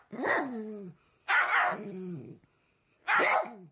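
Small dog barking over and over in pairs of barks, each bark's pitch falling away at the end.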